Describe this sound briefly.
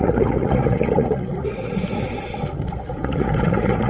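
Scuba diver breathing through a regulator underwater.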